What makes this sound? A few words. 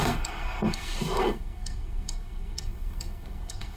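household objects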